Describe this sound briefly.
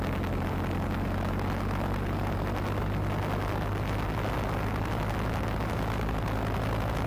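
Kart engine running continuously at speed, recorded onboard, over a steady rush of wind and road noise.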